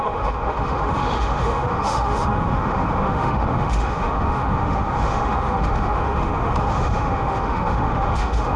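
Steady rushing noise of a moving bicycle: wind on the microphone and the drone of freeway traffic on the overpasses above, with a few light clicks.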